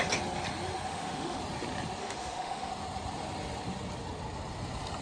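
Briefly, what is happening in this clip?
Chevrolet Cobalt coupe driving slowly over a dirt lot: steady low engine hum and tyre noise.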